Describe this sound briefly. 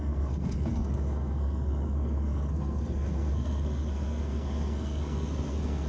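Car interior noise.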